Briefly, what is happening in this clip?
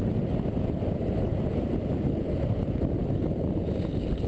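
Wind rushing hard over a helmet camera's microphone while skiing downhill at speed, a loud, steady low rush that does not let up.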